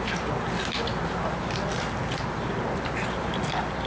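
A Miniature Pinscher biting and chewing watermelon rind: irregular crisp crunches, the loudest about a second in.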